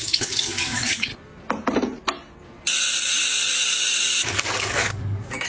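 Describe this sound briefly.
A small portable washing machine's motor hums while its tub churns and splashes water.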